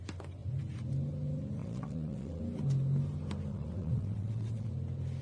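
Metal palette knife working thick paint, giving a few sharp scattered clicks and scrapes, over a steady low rumble that shifts in pitch a few times.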